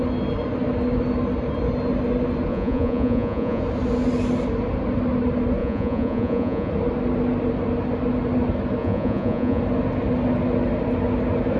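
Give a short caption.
Class 91 electric locomotive moving slowly along the platform with a steady electric hum: two tones that hold their pitch over a noisy rumble.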